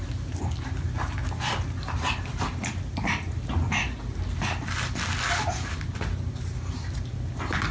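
A month-old Maltese puppy gives a few faint, short, high squeaks, amid light scratching and patter of small paws on a quilted puppy pad, over a steady low hum.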